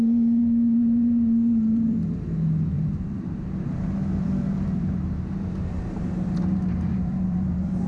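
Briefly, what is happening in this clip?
Honda Integra DC5 Type R's four-cylinder VTEC engine, heard from inside the cabin, driven hard on track.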